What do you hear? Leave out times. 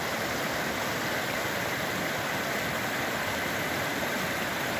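Fast-flowing snowmelt mountain stream rushing over rocks.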